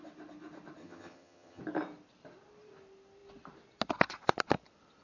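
A chisel scraping wood inside the throat of a handmade wooden plane body, paring graphite-marked high spots off the bed to flatten it, in fine rapid strokes. This is followed by a brief scuff and then a quick clatter of sharp knocks, the loudest sounds, as the plane body is handled.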